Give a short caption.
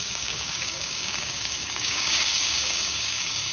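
Fish (dalagang bukid) frying in hot oil in a pan.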